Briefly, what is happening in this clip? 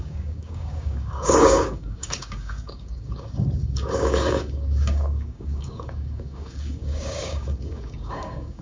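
Thukpa noodles being slurped from chopsticks.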